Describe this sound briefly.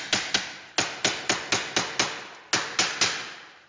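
Hammer striking an aluminum sheet over a wooden form block, bending the flange of an aircraft wing rib.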